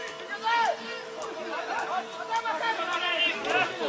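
A mixed flock of sheep and goats bleating, many calls overlapping. A loud call falls in pitch about a second in, and the calls grow thicker toward the end.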